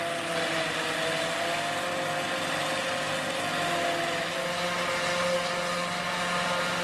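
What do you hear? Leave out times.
Engines of a New Holland 1880 forage harvester and an International 966 Turbo tractor running steadily under load while chopping and blowing corn silage into a wagon. The drone is steady, with a few higher steady tones over it.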